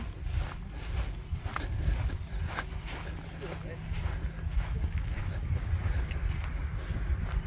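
Wind rumbling on the microphone outdoors, with scattered light clicks.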